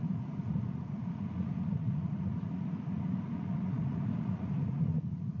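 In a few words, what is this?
rumble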